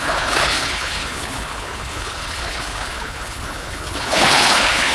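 Small sea waves breaking and washing onto a pebble shore: a mild surge about half a second in, then a louder one about four seconds in that slowly dies away, over a steady low rumble.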